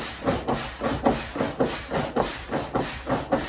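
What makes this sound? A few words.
foot pump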